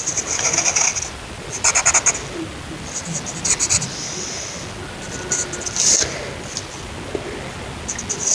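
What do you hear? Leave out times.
Pencil scratching on lined notebook paper as lines are sketched.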